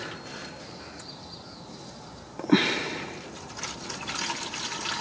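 Old engine oil draining in a thin stream from the open drain hole of a 2005 Kia Sorento's oil pan into a catch pan, a steady pouring trickle. A short knock comes about two and a half seconds in, after which the pouring grows louder.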